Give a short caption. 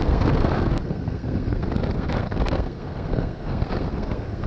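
Heavy wind noise buffeting the microphone of a camera riding on a Yamaha XT225 motorcycle at highway speed, with the bike's engine and road noise running underneath.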